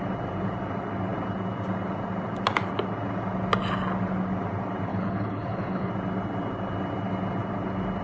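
A steady low hum with a few light clicks and taps: a quick pair a little under three seconds in and one more about a second later, from the aluminium foil tray of chocolate-sauced cake being handled.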